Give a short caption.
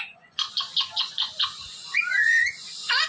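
Indian ringneck parakeet calls: high whistled glides and squawks.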